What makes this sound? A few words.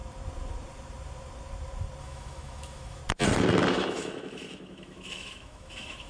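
revolver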